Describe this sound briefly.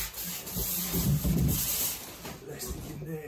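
Plastic protective wrapping being pulled off a subwoofer, rustling and crinkling in uneven bursts, with a few dull knocks from handling the heavy cabinet.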